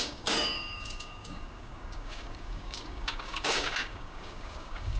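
Airsoft gun shots: two sharp cracks less than half a second apart, the second followed by a brief metallic ring, then a single crack about three seconds later, with fainter clicks around it.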